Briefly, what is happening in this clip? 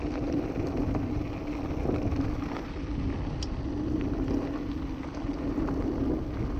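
Mountain bike rolling along a gravel track: knobby tyres on loose stones with a steady hum, small knocks from the bike, and wind rushing over the microphone.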